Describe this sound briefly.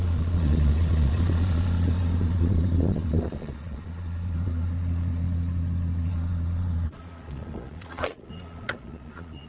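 Turbocharged Toyota VVT-i engine in a Jeep Cherokee running with the hood open.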